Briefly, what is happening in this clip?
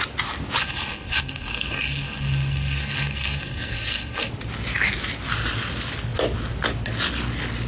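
Glossy purple slime with a glitter layer being pressed, peeled and folded by hand.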